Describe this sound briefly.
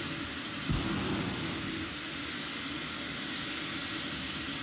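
Helicopter turbine engine in a Plymouth Voyager minivan running.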